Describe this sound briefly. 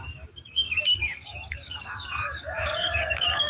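Birds chirping and calling in many short, overlapping notes over a low, steady rumble.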